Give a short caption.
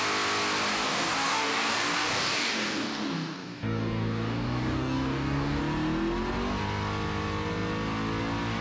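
Twin-turbo LS V8 running hard under load on a hub dyno during a power pull.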